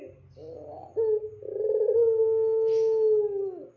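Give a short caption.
Caged white Barbary (ringneck) dove of the puter pelung type cooing.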